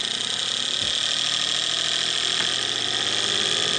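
Holmes HAWF2021 twin window fan running with a loud, steady, fast rattling noise from one of its two fans, the fault it has developed; it sounds like something is caught in the blade.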